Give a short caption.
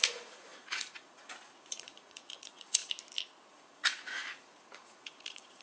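Small hard-plastic parts of a snap-together Thomas the Tank Engine toy kit being handled and pressed together.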